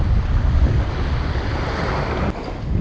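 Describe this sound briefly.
Wind buffeting the microphone as a steady low rumble, over the hiss of small surf washing on the beach.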